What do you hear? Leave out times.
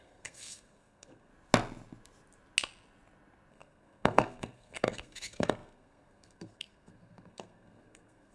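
Plastic glitter glue tubes being picked up and set down on paper: a scattered series of short clicks and knocks.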